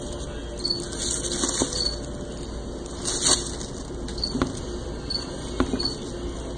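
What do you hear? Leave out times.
Dry hay rustling and crackling in irregular bursts as the straw of a nest box is parted, with phone handling noise.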